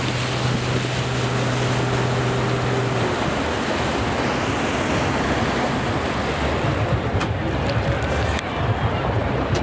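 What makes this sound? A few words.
motorboat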